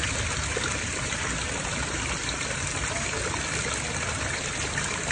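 Small rock waterfall and fountain jet splashing steadily into a garden koi pond, a constant rush of falling water with a low rumble underneath.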